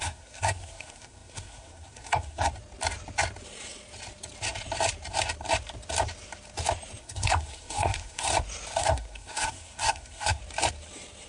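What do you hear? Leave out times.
Chef's knife chopping broccoli on a wooden cutting board.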